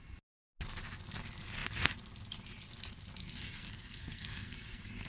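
Melted butter sizzling and crackling in a hot grill pan as a sandwich is pressed down into it, starting suddenly just under a second in, with a sharper click about two seconds in.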